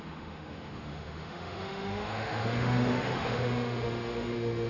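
Soft-top Land Rover's engine pulling hard under load as it climbs a steep, slippery dirt slope. It grows louder from about one and a half seconds in and holds a steady pitch.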